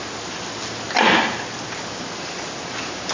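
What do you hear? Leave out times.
Irregular metallic clicks and clinks of steel drum brake shoes, springs and adjuster hardware being fitted by hand to the backing plate of a 1996 Chevy Tahoe's rear drum brake.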